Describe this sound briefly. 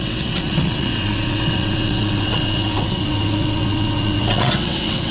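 JCB 3DX backhoe loader's diesel engine running steadily under load while the backhoe works.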